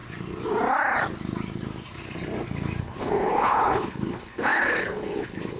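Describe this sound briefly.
Long-haired cat purring close up against the body.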